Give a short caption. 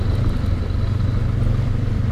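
2019 Honda CB500X's parallel-twin engine running steadily at riding speed on a gravel road, with tyre noise from the loose gravel.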